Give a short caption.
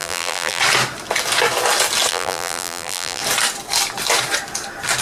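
Small plastic bags of earring hooks crinkling as they are handled and set down, in irregular crackles and light clicks.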